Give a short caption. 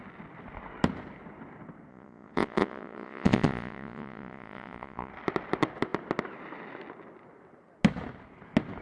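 Aerial fireworks shells bursting in the finale barrage of a fireworks display.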